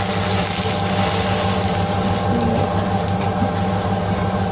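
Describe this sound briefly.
Egg omelette sizzling in oil in a frying pan over a gas flame while a slotted metal spatula presses it down to squeeze out the excess oil, with a few faint scrapes and a steady low hum underneath.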